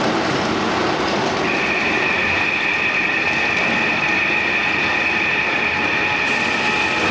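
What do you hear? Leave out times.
Special-effects tornado rig sending up a jet of white vapour, with a loud steady rushing hiss.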